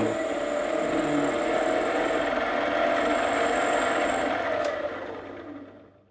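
Metal lathe running with an aluminum post spinning in its chuck as the tool cuts it to depth: a steady machine sound with a high whine, fading away from about five seconds in.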